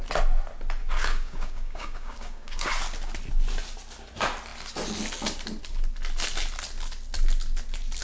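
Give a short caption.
Clear plastic shrink-wrap being torn and peeled off a box of baseball cards.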